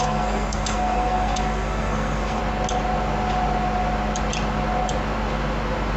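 Computer mouse left button clicking about eight times at uneven intervals, over a steady low background hum.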